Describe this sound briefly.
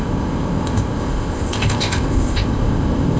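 Light, irregular clicks and taps of typing on a computer keyboard.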